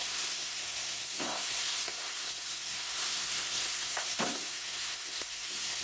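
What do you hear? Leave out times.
Onion and kakinoki-take (wild enoki) mushrooms sizzling as they fry in a nonstick frying pan, a steady hiss.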